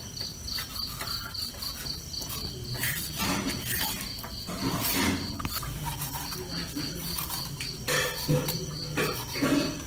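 Crickets chirping in a steady rapid pulsing trill, with a few scraping strokes of a kitchen knife scoring whole fish on a counter.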